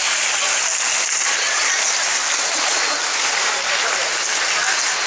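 Outdoor ambience: a steady hiss with faint voices of people nearby and a few light clicks.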